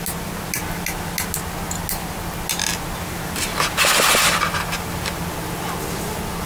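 Small hobby side cutters snipping plastic model-kit parts off the runner: about seven sharp, separate clicks over the first three seconds. A brief rattle follows about four seconds in.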